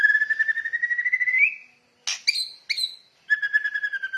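White-rumped shama (murai batu) calling: a long, rapidly trilled whistle that rises slowly and flicks up at its end, then three short sharp calls, then another trilled whistle that slides slightly down.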